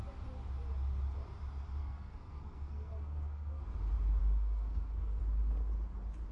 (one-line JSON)
{"title": "A Train Arrives at Great Malvern Station.", "date": "2022-02-28 14:47:00", "description": "A small event. An announcement, a train arrives and a few people leave.\nMixPre 6 II with 2 Sennheiser MKH 8020s on the surface of the platform", "latitude": "52.11", "longitude": "-2.32", "altitude": "84", "timezone": "Europe/London"}